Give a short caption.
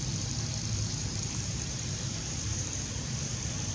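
Steady outdoor background noise.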